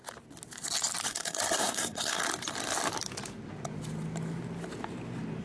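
Foil wrapper of a trading-card pack being torn open and crinkled by hand. There are crackly bursts for about two seconds, starting about half a second in.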